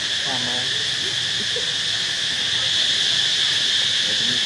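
Insects droning steadily in a high, even pitch, a continuous chorus of outdoor insects.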